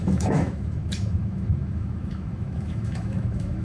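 An English bulldog makes two short, loud noises, the first about a quarter of half a second in and the second just under half a second in, while it begs for and takes a treat. These are followed by faint licking and mouth clicks.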